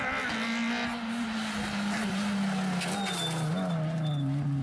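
Renault rally car's engine running at high revs as the car passes at speed. Its pitch drops about two seconds in as it draws away.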